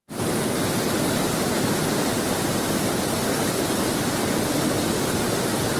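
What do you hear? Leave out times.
Rocky mountain stream rushing over stones and small cascades: a steady hiss of running water.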